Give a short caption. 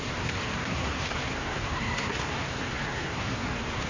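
Steady rushing of a small shallow stream.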